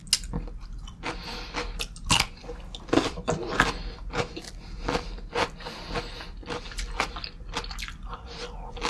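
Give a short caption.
Close-miked chewing of green grapes and a pickle: wet crunching, biting and mouth clicks throughout.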